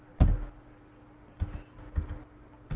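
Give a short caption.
Computer keyboard keystrokes: irregular typing with short quick runs of keys and pauses between them, over a faint steady hum.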